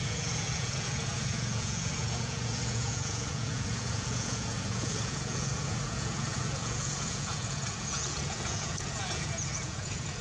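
Steady low engine rumble, like a motor vehicle idling, with faint indistinct voices.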